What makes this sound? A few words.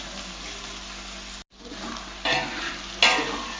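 frying food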